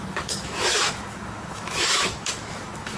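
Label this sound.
sheet metal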